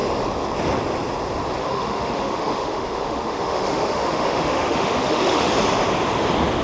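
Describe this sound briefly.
Sea surf washing and breaking over rocks, a steady rushing noise that swells and eases slowly, with some wind buffeting the microphone.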